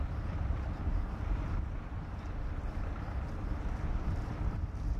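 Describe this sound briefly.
Fendt 724 tractor's six-cylinder diesel engine running under load while pulling a six-furrow plough.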